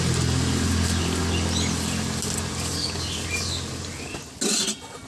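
A steady low motor hum, with birds chirping over it. The hum stops about four seconds in, and a loud sharp clatter follows just after.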